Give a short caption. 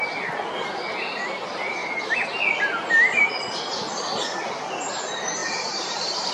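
Several birds singing and calling in the trees over a steady background noise.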